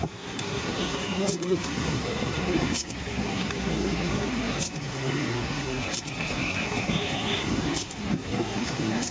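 Engines of a slow-moving convoy of Mahindra Scorpio SUVs running as they pull up, under indistinct voices of people standing around.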